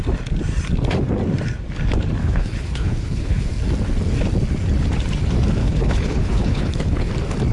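Wind buffeting an action camera's microphone over the rumble of a YT Capra mountain bike's tyres rolling down a dirt trail, with scattered clicks and rattles from the bike over bumps.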